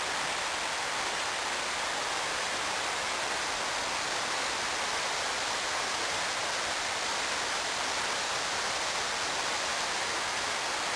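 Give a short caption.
Steady rushing water, a loud even wash of sound that never lets up.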